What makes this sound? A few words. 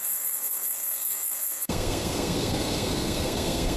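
birds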